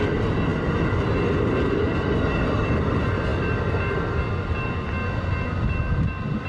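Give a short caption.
Amtrak passenger train approaching and running past, a continuous loud rush of wheels on rail as the coaches go by.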